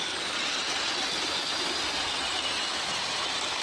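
GMade Komodo 1/10 scale electric trail truck driving over a dirt trail, its electric motor and gear drivetrain whining steadily.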